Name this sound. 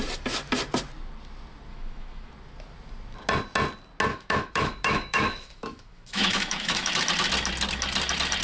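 sewing machine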